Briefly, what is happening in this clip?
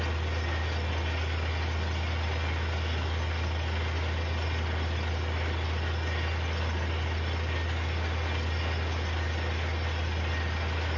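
Truck-mounted borewell drilling rig running steadily while drilling: a deep, even hum under a dense mechanical noise that does not change.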